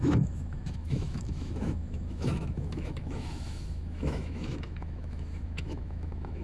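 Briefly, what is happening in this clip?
Irregular metallic clinks, knocks and scrapes of a hand wrench working a 10 mm bolt that holds the rear light unit, behind the boot trim.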